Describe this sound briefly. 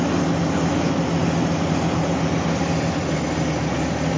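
Heavy diesel engine running steadily at a constant speed, with no revving.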